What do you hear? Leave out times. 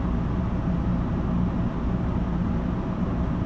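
MBTA Red Line subway car running along the track, heard from inside the car.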